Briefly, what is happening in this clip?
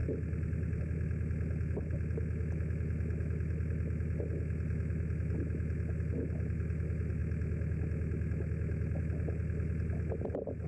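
Steady, low, throbbing hum of an idling boat engine carried through the water.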